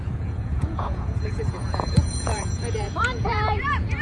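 A single sharp thud of a soccer ball being kicked about two seconds in, over open-field ambience; from about three seconds in, several voices on and around the pitch shout and call out.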